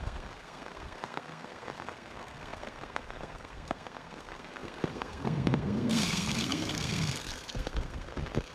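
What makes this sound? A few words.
rain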